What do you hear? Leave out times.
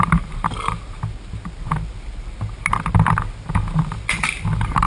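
Handling noise from a camera mounted on a paintball marker carried by a walking player: irregular knocks, clicks and rattles of the gun and gear.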